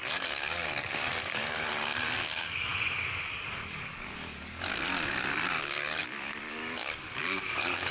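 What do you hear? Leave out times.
Motocross bike engine heard close up from on the bike, revving up and falling back again and again through the gears as it races over the dirt track.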